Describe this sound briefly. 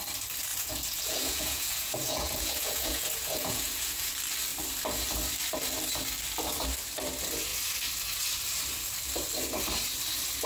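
Macaroni and egg sizzling in a wok over a gas flame, while a slotted wooden spatula scrapes and knocks against the metal pan as the food is stirred.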